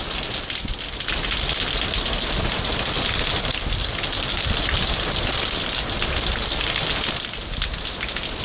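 Heavy rain pouring down: a dense, steady hiss of drops splashing on wet ground. It grows louder about a second in and eases again near the end.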